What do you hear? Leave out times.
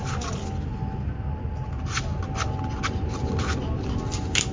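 A chihuahua's paws scratching and rustling in a pot of dirt and dry fallen leaves: a run of quick, irregular scratches, over a steady low rumble.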